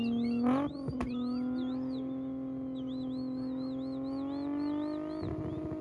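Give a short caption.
VR6 engine in a lowered VW Golf Mk1, revved and held high through a twin-tip exhaust.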